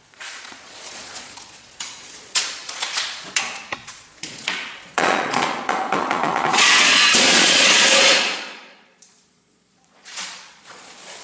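Knocks and clatter of metal parts and tools being handled on a steel workbench, then a loud, steady scraping noise for about three seconds that stops short, followed by a few more knocks near the end.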